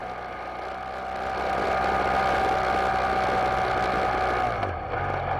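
Motorcycle engine running steadily under way, with wind and road hiss that grows louder after a second or two. Near the end the engine pitch dips briefly, then steadies.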